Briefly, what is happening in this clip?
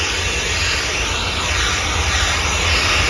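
Milwaukee battery-powered leaf blower running steadily, its jet of air blowing dry leaves off a dirt path.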